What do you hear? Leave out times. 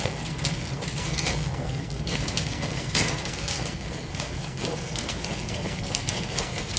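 Metal wire shopping cart being pushed over a concrete floor, its wheels and basket rattling with irregular clicks and knocks over a steady low hum. Two sharper knocks come in quick succession late on.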